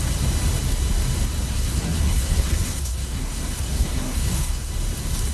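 Sticky sugar slime squeezed and pulled between fingers, with faint, irregular crackles, over a steady low rumble and hiss.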